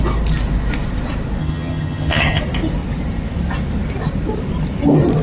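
Small crackles and clicks of dry garlic skins being peeled off cloves by hand, with one sharper click about two seconds in.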